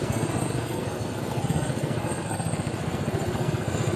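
Motorcycle engine running at low speed in slow traffic, a steady rapid putter with no clear rise or fall in revs.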